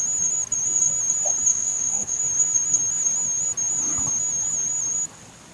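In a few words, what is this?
whine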